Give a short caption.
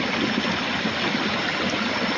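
Forest stream running over rocks: a steady rush of water, with a thin steady high tone above it.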